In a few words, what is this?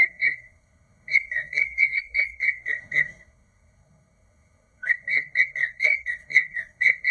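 cockatiel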